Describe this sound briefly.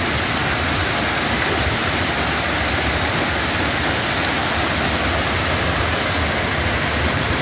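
Heavy downpour of rain and hail falling steadily, an even unbroken hiss.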